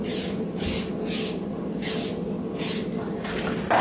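Aerosol can of spray adhesive misting the back of a stencil in about six short bursts of hiss. A sharp knock comes near the end.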